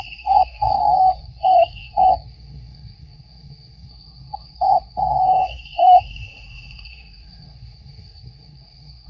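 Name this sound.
dove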